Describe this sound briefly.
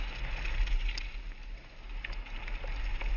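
Downhill mountain bike descending a dirt trail, heard from a helmet-mounted camera: a steady rumble of wind and knobby tyres on dirt, with a handful of sharp knocks as the wheels hit bumps and landings.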